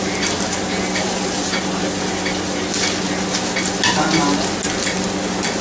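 Steady faint hum and hiss in a kitchen, with a few light clicks of a knife and fork against a plate as a cooked chicken wing is cut into.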